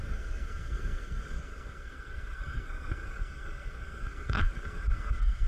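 Whitewater of a steep creek waterfall rushing steadily, with wind rumbling on the microphone. A single sharp knock cuts through about four seconds in, followed by a few dull thumps.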